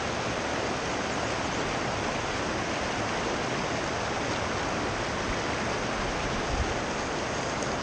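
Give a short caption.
Neversink River's fast water rushing over rocks, a steady, even noise close around the wading angler.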